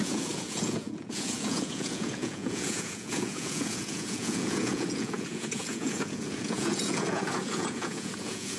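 Plastic garbage bags rustling and crinkling continuously as gloved hands dig through them in a dumpster of cardboard and trash.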